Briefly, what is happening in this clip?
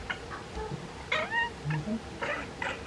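Bengal cat chattering and chirping at birds it is watching: a string of short chirps and clipped meows that rise and fall in pitch.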